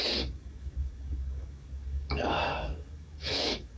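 Congested breathing of a person with a head cold: a sharp, hissy breath right at the start, a longer sighing breath out about two seconds in, and another sharp breath near the end.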